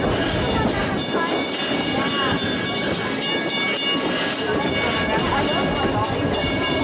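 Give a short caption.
Steam train's passenger cars rolling along the track with a steady rumble and clickety-clack of wheels on rail joints.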